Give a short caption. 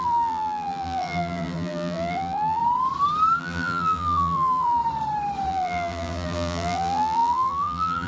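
Ambulance siren in a slow wail.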